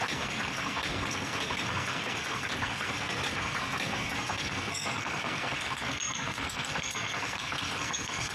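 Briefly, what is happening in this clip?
Mechanical forging power hammer running, its ram striking a red-hot sickle blade in rapid repeated blows over a steady machine drone.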